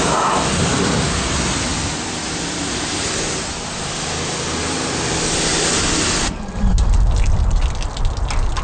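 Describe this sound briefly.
A stiff brush scrubbing the bare metal floor of a Jeep's stripped interior, a dense rasping rub.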